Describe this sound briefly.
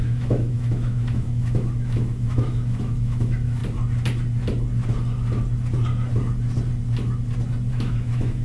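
Sneakered feet jogging in place on a carpeted floor: a continuous run of light footfalls, under a steady low hum.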